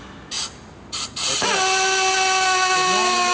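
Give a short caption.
Air-powered torque wrench running: a steady whine over loud air hiss.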